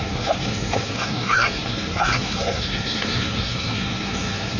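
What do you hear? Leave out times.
Five-week-old puppies whimpering and whining.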